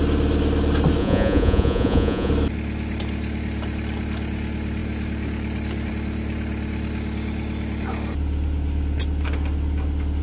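A heavy machine's engine idling steadily, dropping in level about two and a half seconds in and rising again near the end. A few sharp metallic clicks near the end, from the ratchet strap's hook and buckle.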